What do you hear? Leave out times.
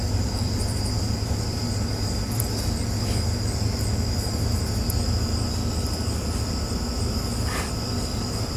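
Crickets trilling steadily in one continuous high note, with a low steady hum underneath.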